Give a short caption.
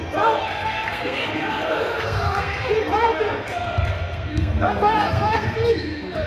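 Basketball game in a gym: a basketball bouncing on the hardwood floor under constant overlapping voices of players and spectators, with echo from the large hall.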